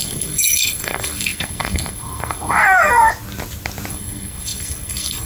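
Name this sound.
cat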